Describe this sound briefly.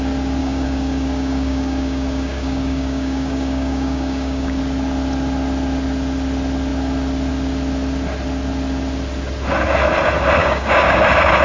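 Steady low hum of reef aquarium equipment.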